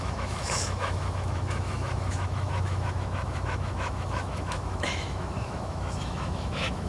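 A dog panting steadily with its mouth open, breath after breath, over a continuous low hum.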